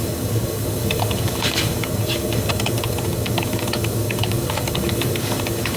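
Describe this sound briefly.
Laptop keyboard being typed on.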